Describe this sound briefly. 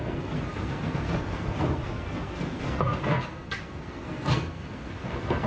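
Plastic dish racks, trays and plates clattering as they are handled and stacked, with a steady low machine rumble underneath.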